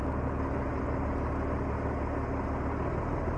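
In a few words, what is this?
bulldozer engine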